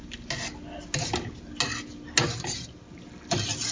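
Wire mesh strainer stirring fresh noodles in boiling water in a stainless steel pot, with repeated metal scrapes and clinks against the side of the pot.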